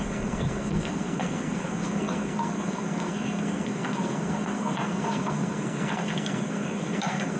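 Scattered light clicks and taps as a DeWalt FlexVolt battery pack, its terminal adapter and meter test probes are handled, the sharpest near the end, over a faint steady low hum.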